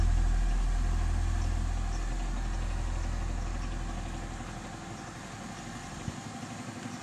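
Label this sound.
machine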